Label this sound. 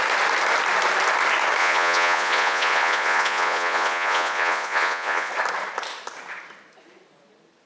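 audience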